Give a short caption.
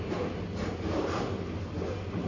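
Passenger train running along the track, heard from aboard.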